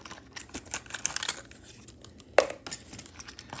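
Clear plastic wrapping crinkling and crackling as it is handled and pulled off a diecast model car, in irregular small clicks with one sharper crackle about two and a half seconds in.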